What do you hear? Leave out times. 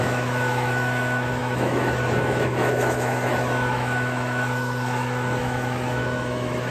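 Gas-powered leaf blower running steadily at full throttle, its engine tone held over a rush of blown air that swells and shifts as the nozzle is moved around.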